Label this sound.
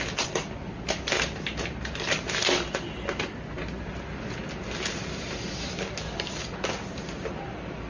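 plastic bag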